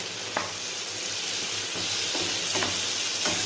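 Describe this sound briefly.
Boneless chicken pieces sizzling in hot oil and ketchup-masala sauce in a nonstick frying pan, stirred with a wooden spatula that now and then scrapes and knocks against the pan. The chicken is being sautéed until the oil separates.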